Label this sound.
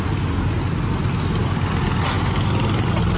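engine rumble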